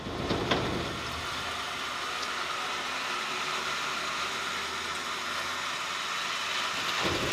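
Truck engine running steadily while a heavy steel truck-bed section is dragged off by cable. Near the end comes a loud metallic crash and clatter as the section drops to the ground.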